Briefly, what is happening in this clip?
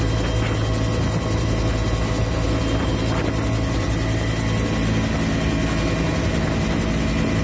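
Military helicopter's engine and rotor running steadily at flight power as it lifts off and flies, heard loudly from inside its open-door cabin.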